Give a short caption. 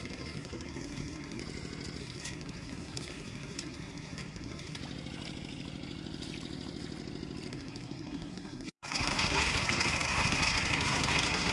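Engine of a two-wheel tractor (power tiller) running steadily.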